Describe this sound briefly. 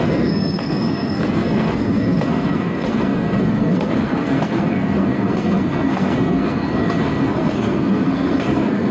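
Freight wagons of an engineering train rolling past, wheels clicking over rail joints.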